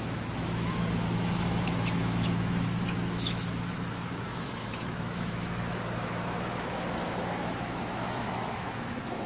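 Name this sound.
engine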